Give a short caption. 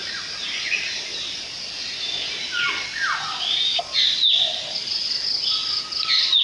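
Several birds calling, mostly short whistled notes that sweep quickly downward.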